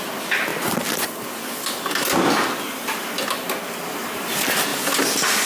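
Handling noise: irregular light clicks and soft knocks over a low room hiss, with a small cluster about two and a half seconds in.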